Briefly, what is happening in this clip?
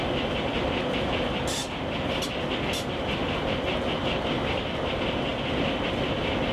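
Steam-powered sawmill running: a large belt-driven circular saw and its drive machinery make a steady, loud mechanical din, with a few sharp knocks.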